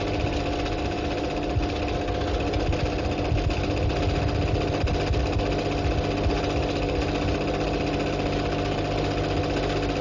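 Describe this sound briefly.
A steady droning hum made of several held tones, with irregular low knocks and thumps scattered through it.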